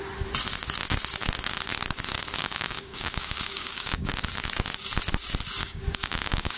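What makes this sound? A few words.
welding arc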